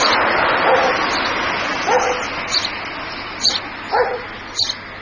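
A dog barking about four times, short single barks roughly a second or more apart, over a steady outdoor hiss, with a small bird giving short high chirps about once a second.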